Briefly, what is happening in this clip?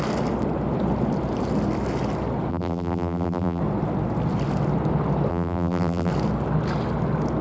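Steady low drone of a container ship's diesel engine carried across the water, over a rushing haze of wind and water.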